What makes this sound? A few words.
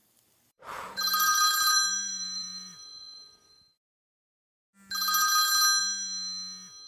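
telephone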